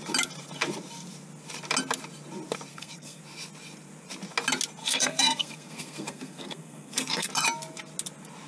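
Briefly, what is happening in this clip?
Metal hand tools clicking and clinking in irregular bursts.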